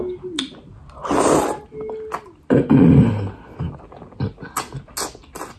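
Close-up eating sounds: a mouthful of fufu and spinach being chewed, with wet mouth clicks and smacks in the second half. Short hummed "mm" sounds near the start and around two seconds, a sharp breath through the nose about one and a half seconds in, and a louder throaty sound just before three seconds.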